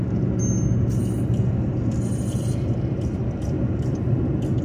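Steady road and engine rumble of a car driving on a highway, with a couple of brief faint high clinks.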